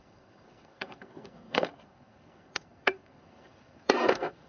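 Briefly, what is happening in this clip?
An aluminium Trangia mess tin being handled: scattered light knocks and scrapes of the lid and tin, set down on a table, with a few short rustling bursts.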